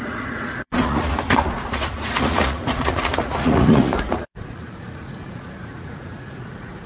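Brown paper mailer being handled and opened by hand, crinkling and crackling in a dense run of sharp rustles. It starts about half a second in, lasts about three and a half seconds and cuts off abruptly.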